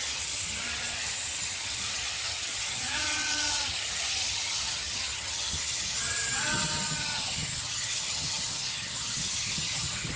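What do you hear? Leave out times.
Sheep bleating repeatedly, about eight short calls, over the steady high-pitched buzz of a sheep-shearing handpiece cutting through fleece.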